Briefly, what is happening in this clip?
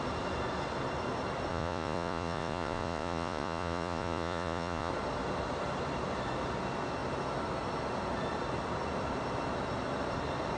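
Steady industrial machinery noise in a large factory hall: a constant, unbroken noise with a few faint high steady tones running through it.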